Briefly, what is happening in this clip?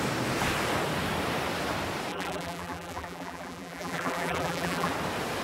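Sea waves and wind.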